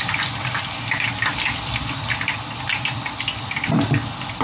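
Hot oil sizzling and crackling in a frying pan as fried plantain slices are lifted out with a slotted spoon. A couple of louder knocks near the end, then the sound cuts off suddenly.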